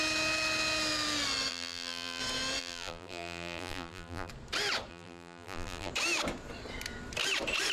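Power drill driving a screw into a metal roof panel. The motor runs steadily for about three seconds, its pitch sagging slightly as the screw bites. Then it stops and winds down, and a few short bursts of the trigger follow.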